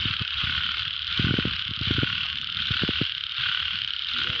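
Dense, unbroken chorus of many calling narrow-mouthed frogs (Thai อึ่ง), with soft, irregular rustles and knocks of a hand moving through wet leaf litter.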